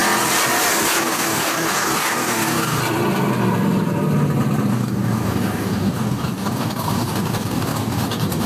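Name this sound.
truck engine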